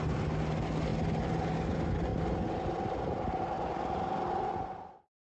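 Road traffic with a cammed 350 V8 pickup, running through dual glass-pack exhausts, pulling away down the road among passing cars. The sound cuts off suddenly about four and a half seconds in.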